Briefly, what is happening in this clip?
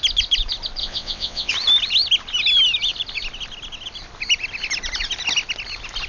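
Birds calling: long runs of rapid chattering notes broken by a few high, sliding whistles.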